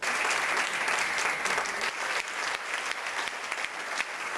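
Audience applauding, many hands clapping steadily; the applause cuts in suddenly right at the start.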